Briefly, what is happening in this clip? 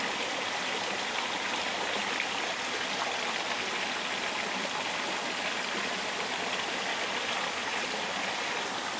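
Steady rushing of a shallow river running over rocks.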